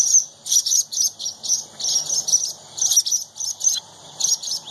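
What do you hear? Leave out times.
Small birds chirping continuously, a dense run of short, high, irregular chirps.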